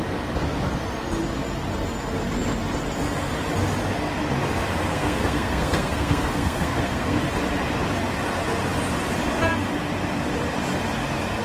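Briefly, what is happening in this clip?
Large hydraulic mining excavator working as it loads a haul truck: a steady, loud diesel engine drone.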